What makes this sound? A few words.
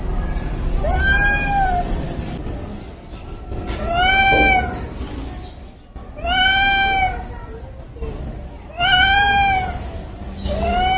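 cat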